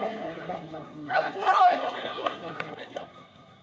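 Voices calling out across an open football pitch during play, with one loud, drawn-out shout about one and a half seconds in; the calling dies down near the end.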